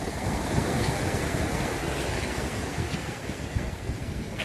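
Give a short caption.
Ocean surf breaking and washing up a beach in a steady rush, with wind buffeting the microphone.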